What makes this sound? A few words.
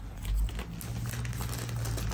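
plastic bag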